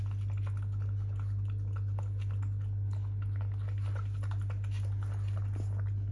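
A Shih Tzu eating chicken in gravy from a plastic tub: rapid, irregular small clicks of chewing, over a steady low hum.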